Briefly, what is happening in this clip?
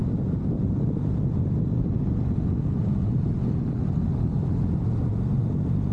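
Wind rushing over the microphone of a camera mounted on a moving motorbike: a steady, low rumble with no let-up.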